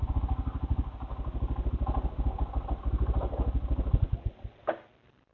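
Motorcycle engine ticking over with an even, rapid pulse as the bike creeps into a parking spot. It is shut off about three-quarters of the way through, followed by a single click.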